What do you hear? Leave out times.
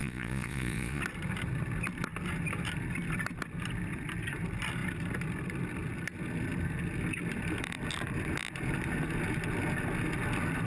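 Steady road rumble and wind rush picked up by a camera mounted on a road bike's handlebars as it rides over rough pavement.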